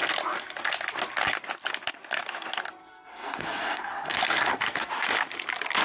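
Clear plastic blister packaging crinkling and crackling in irregular bursts as a toy figure is worked out of its tray and the box is handled, with a short pause about two and a half seconds in.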